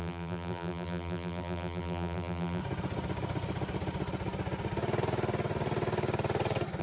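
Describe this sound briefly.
Minibike's modified Predator 224cc single-cylinder four-stroke engine with a 265 cam, running hard under load.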